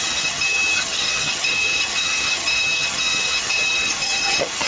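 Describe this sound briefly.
CNC milling machine cutting a metal part: a steady hiss of coolant spray with a high-pitched whine that pulses on and off in short beeps, and scattered sharp clicks.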